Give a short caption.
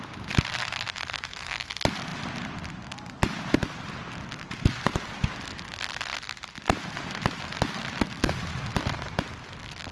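Fireworks display: shells launching and bursting in a rapid, irregular series of sharp bangs, several close together at times.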